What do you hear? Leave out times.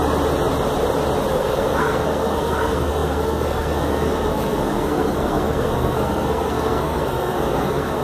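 Steady low hum and hiss of room noise, with faint soft snips of scissors trimming black thread every so often.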